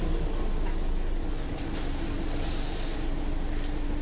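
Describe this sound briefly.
Scania OmniCity articulated bus heard from inside the saloon: the diesel engine runs steadily under way.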